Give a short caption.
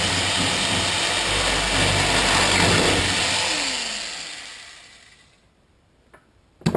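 Corded jigsaw cutting through steel screen-door mesh, a loud rattling buzz.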